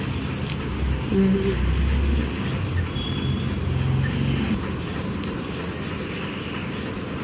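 Felt-tip marker strokes scratching across sketchbook paper as colour is filled in, over a steady low background rumble.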